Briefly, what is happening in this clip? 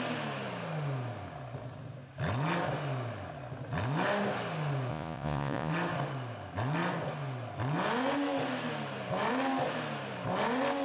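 BMW M440i's B58 turbocharged 3.0-litre straight-six, fitted with an Akrapovič four-pipe exhaust and HJS downpipe, free-revved while standing: a run of quick blips, each rising and falling in pitch.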